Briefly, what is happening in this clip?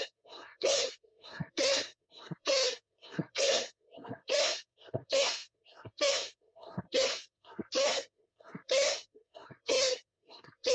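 Rhythmic forceful yoga breathing.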